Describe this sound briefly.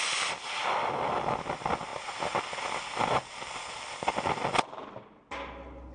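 Solid-fuel model rocket motor burning on a thrust stand.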